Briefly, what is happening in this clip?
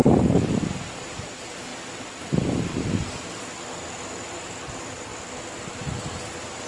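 Scissors snipping through blouse fabric laid on a table.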